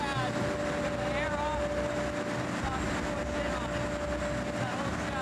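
Steady drone of a fishing boat's engine room, with the diesel running and a held hum on top. A man's voice comes through the noise at times.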